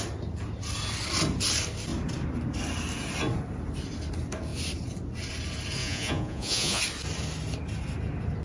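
Permanent marker tracing around a cardboard template on metal plate: faint, irregular rubbing and scratching strokes as the pen runs along the edge and the cardboard shifts under the hand.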